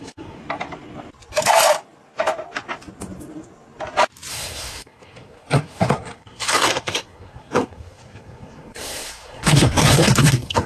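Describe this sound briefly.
Clicks, knocks and light rattles of plastic kitchen gadgets being handled and operated.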